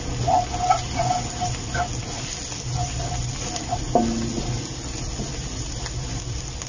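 Minced onion and garlic with curry and turmeric powder sizzling in oil in a stainless-steel wok, stirred and scraped with a wooden spatula. A few short, faint high tones come and go in the first half.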